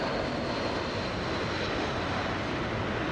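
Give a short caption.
Jet engines of an Airbus A320 airliner on low final approach, a steady loud rush of engine noise as it passes close overhead.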